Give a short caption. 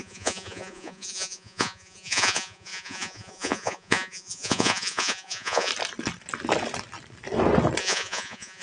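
Hands squeezing and crumbling chunks of dry reformed (paste-formed) gym chalk: an irregular run of crunches and crackles.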